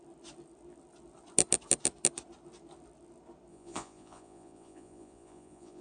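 Metal knife and fork clicking against a plastic takeout container while cutting food: a quick run of about six sharp clicks about one and a half seconds in, then a single softer click a couple of seconds later.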